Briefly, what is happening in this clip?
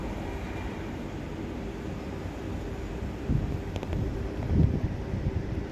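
Wind buffeting the microphone.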